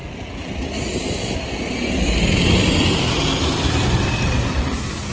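Single-deck bus engine running as the bus drives slowly past close by on a turn, loudest about two and a half seconds in, then easing as the bus pulls away.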